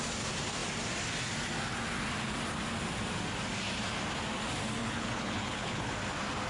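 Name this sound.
engine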